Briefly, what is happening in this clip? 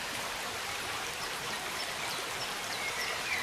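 Shallow stream babbling steadily over stones.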